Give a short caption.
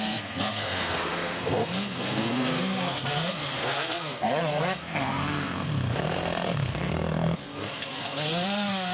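Off-road motorcycle and quad engines revving on a dirt track, their pitch climbing and dropping again and again, with several engines overlapping.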